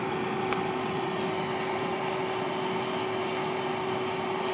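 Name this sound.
air popper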